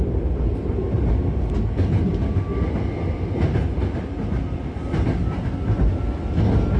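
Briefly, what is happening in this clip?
Hankyu commuter train running between stations, heard from inside the passenger car.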